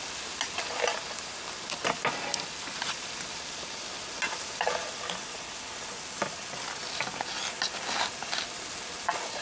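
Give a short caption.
Falafel deep-frying in a pot of hot oil with a steady sizzle. Scattered sharp clicks and knocks come from a wooden stick turning them in the pot.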